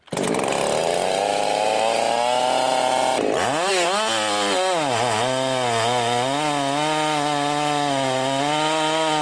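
Husqvarna 385XP two-stroke chainsaw, run without a base gasket and with a gutted muffler, running at high revs. About three and a half seconds in, the pitch drops sharply and then wavers lower as the bar goes into the log and the engine bogs under cutting load.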